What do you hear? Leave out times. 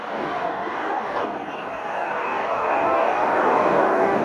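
Jet engine noise from a CRJ-700 regional jet landing: loud as it touches down, easing off briefly.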